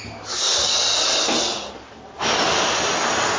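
Two long, breathy exhales close to the microphone, the second following a short pause after the first: a person breathing out audibly in admiration.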